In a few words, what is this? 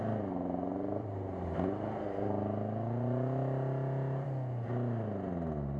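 car engine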